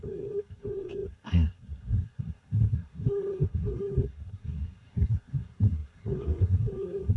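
Telephone ringback tone on an unanswered call to an Indian number: a low tone in double rings, two short beeps about every three seconds. Low irregular rumbling runs underneath, with a click about one and a half seconds in.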